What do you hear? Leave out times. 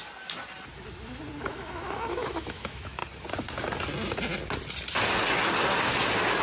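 Utility knife cutting a thick sheet of plastic film.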